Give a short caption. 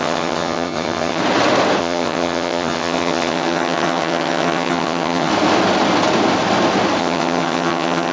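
Heavy rain drumming on a car's roof and windshield, heard from inside the car, with a faint steady low hum underneath.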